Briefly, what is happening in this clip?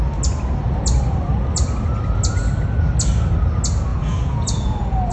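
Ambulance siren in a slow wail.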